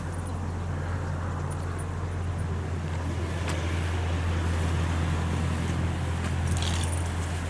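Steady low mechanical hum, as of a motor running, over a faint hiss, with a few light clicks near the end.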